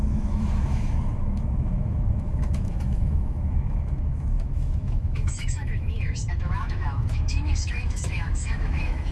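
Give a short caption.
Steady low engine and road rumble inside a truck cab while driving, with a voice talking over it at intervals.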